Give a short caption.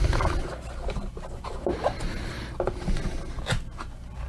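A cardboard trading-card box being opened by gloved hands and its stack of cards handled.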